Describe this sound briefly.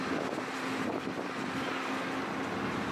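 Caterpillar 390FL excavator's C18 diesel engine running under load as it works a clamshell dredge bucket up out of the water, with wind buffeting the microphone.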